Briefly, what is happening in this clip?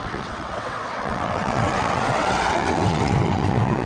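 Highway traffic: heavy trucks passing one after another, about five swells in loudness.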